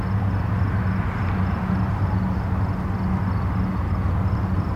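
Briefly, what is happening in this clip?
Steady outdoor background noise dominated by a low, even hum, with a faint high pulsing tone throughout.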